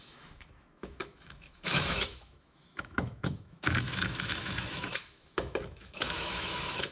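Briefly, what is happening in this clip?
A DeWalt cordless drill runs steadily, boring into boat fiberglass.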